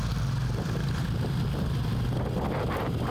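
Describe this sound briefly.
Loud, steady engine rumble of road vehicles close by: a coach bus passing with small motorcycle engines running as they pull out.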